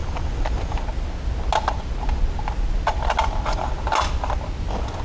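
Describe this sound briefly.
A scatter of light clicks and knocks.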